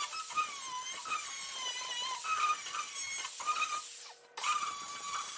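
Angle grinder grinding through spot welds in a steel car body panel: a high motor whine that sags in pitch each time the disc bites into the metal. It cuts out for a moment about four and a half seconds in and spins up again.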